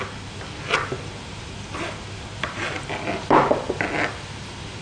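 Light clicks and knocks of roasted red pepper being cut into strips on a plastic cutting board, with one sharper knock just under three and a half seconds in, followed by a few smaller ones.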